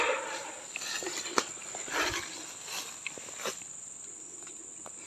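Footsteps on dry leaves and fallen oil palm fronds: scattered crunches, rustles and sharp snaps, fairly faint, over a thin steady high-pitched tone.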